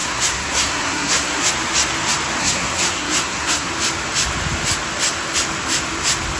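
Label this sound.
spray bottle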